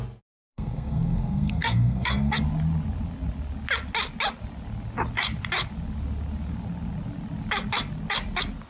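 Tabby cat chirping and chattering: short high chirps, each falling in pitch, in quick runs of three, three, two and then four.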